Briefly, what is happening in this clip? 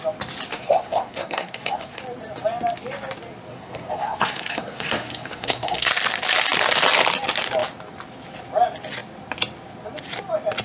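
Hands handling trading cards and plastic card sleeves, with scattered clicks and rustles.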